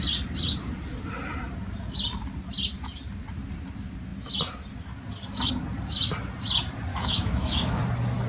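Small birds chirping: short chirps repeated in loose groups, a few a second, over a low steady background hum.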